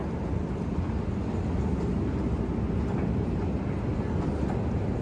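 Steady low rumble and hiss while riding a long escalator up a deep underground station shaft.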